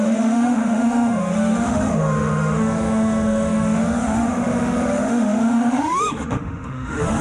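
The brushless motors and three-blade 5-inch propellers of an FPV freestyle quadcopter (T-Motor F60 Pro IV 1750kv motors, Ethix P3 props), heard from the onboard camera as a whine that rises and falls with throttle. About five and a half seconds in, the pitch shoots up and then falls away as the throttle is chopped. The motors spool back up about a second later.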